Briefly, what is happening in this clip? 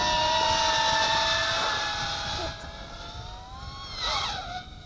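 Eachine Racer 180 tilt-rotor drone in flight, its four 2205 brushless motors and propellers whining at several steady pitches that drift slightly.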